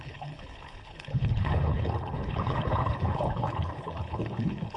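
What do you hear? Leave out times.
Scuba diver breathing through a regulator underwater: a short hiss on each inhale.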